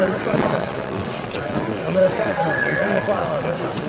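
Several voices talking and calling out at once, overlapping and mostly indistinct, from coaches and spectators around a grappling mat.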